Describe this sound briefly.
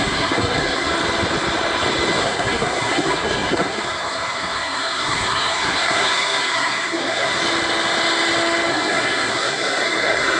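Boat travel lift's engine and hydraulics running, a steady machine hum with several held tones over a low rumble.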